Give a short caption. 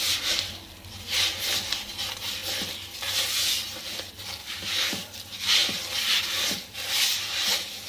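A hand rubbing softened butter and granulated sugar against the bottom of a clay dish, creaming them together.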